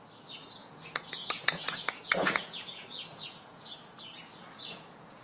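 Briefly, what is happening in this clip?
Small dog's claws clicking rapidly on concrete in quick runs as it spins and dances, excited for food, with high-pitched whines and a few louder yelps.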